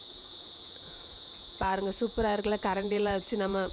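Steady, high-pitched chirring of an insect chorus. A person starts talking about halfway through.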